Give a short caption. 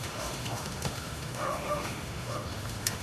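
Breaded chicken deep-frying in hot oil: a steady sizzle from the bubbling pan. The oil is hot enough that sprinkled breading bubbles straight away.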